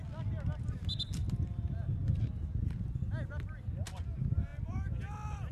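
Scattered distant shouts and calls from players and spectators, the loudest near the end, over a steady low rumble of wind on the microphone, with a few faint knocks.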